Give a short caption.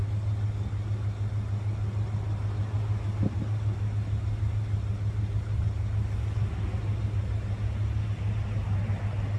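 Plymouth Volare's engine idling steadily, warming up after a cold start.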